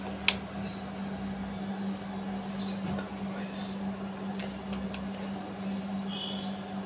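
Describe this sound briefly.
Steady electrical hum of an ATM booth, broken by a few sharp clicks of the ATM's buttons being pressed.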